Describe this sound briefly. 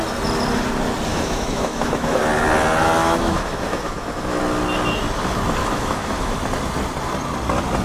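Yamaha RX100's two-stroke single-cylinder engine running on the move, heard from the bike, with other motorcycles riding close alongside.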